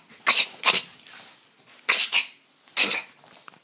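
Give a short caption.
Two Chihuahuas play-fighting, giving short, harsh vocal bursts, about eight of them, some in quick pairs.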